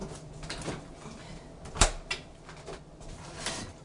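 A kitchen door or cupboard being opened and shut while someone fetches an item. There are scattered light clicks and rustling, and one sharp knock about two seconds in.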